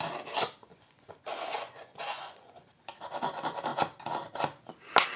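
Pencil scratching layout marks on a sapele board, with light rubbing and handling of the wood in short irregular strokes, then a sharp click near the end.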